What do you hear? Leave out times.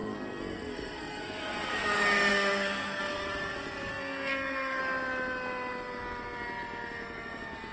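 Nitro RC helicopter (JR Vigor 60 with an OS 61 two-stroke glow engine and tuned pipe) flying fast passes.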